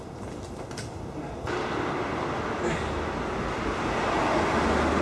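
Steady urban background noise, quiet at first and louder from about a second in, with a faint low hum near the end.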